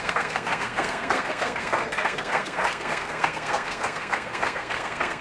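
Audience applauding, many people clapping in a dense, steady patter.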